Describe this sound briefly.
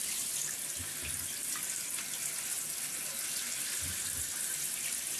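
Tap water running steadily into a tub.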